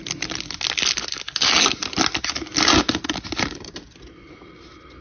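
A Topps Chrome trading card pack's wrapper torn open and crinkled by hand. The rips crackle on and off, loudest about one and a half and two and a half seconds in, and stop about three and a half seconds in.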